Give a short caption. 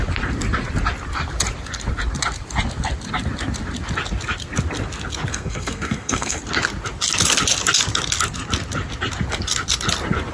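Jack Russell terrier panting faintly on a walk, with light ticking steps on the paved road.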